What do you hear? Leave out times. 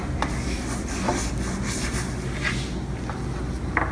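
Paintbrush faintly scratching and dabbing acrylic paint, with a few light clicks and taps.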